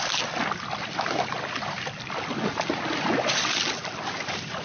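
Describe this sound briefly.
Shallow pond water sloshing and trickling as two people wade through it hauling a fishing net, with a few louder splashes.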